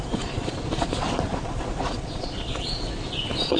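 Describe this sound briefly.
Camping gear being handled and packed into a backpack: scattered small clicks and knocks.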